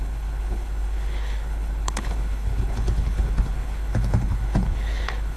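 Computer keyboard keystrokes and a few clicks, scattered and irregular, over a steady low hum.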